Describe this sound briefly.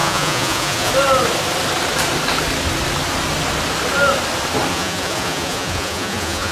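Steady outdoor rushing noise with a few short chirps and a faint low hum.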